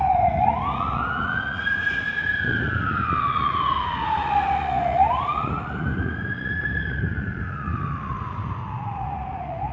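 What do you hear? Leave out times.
Fire ladder truck's engine running.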